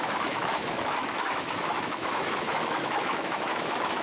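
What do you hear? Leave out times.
Many Camargue horses' hooves clattering together on an asphalt road in a dense, steady clatter, with a crowd of people shouting and calling over it.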